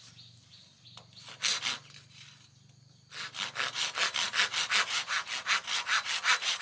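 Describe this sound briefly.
Hand saw cutting green bamboo poles in quick back-and-forth strokes, in three bouts with short pauses between. A few bird chirps come before the sawing starts.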